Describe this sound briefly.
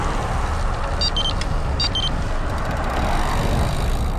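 Wind buffeting the microphone of a camera mounted on a moving road bike, with tyre noise on rough asphalt.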